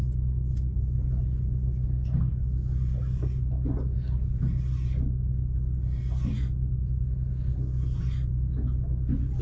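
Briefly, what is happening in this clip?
Boat engine running steadily with a deep, even hum. Frequent light knocks and scrapes are scattered over it.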